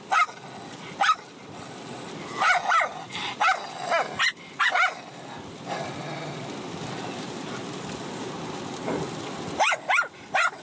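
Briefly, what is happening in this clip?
A Bichon Frise puppy and an older Bichon Frise barking at each other while play-fighting. Short, sharp barks come in rapid clusters.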